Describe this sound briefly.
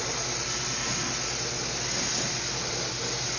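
Dry ice blasting gun spraying a steady hiss of compressed air and dry ice pellets at a low 24 PSI, blasting excess wax and grime off the car's trim and wheel-well.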